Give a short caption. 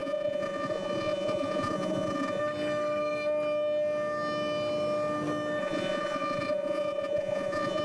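CNC router spindle (5-horsepower HSD automatic-tool-change spindle) running at a steady high whine during the finish cut on an orthotic blank, with a noisy rush of cutting beneath it.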